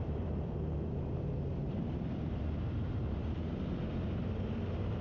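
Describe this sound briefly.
Suzuki V-Strom 650's V-twin engine running under way, its pitch rising and falling as the rider works the throttle through the bends, with air rushing past.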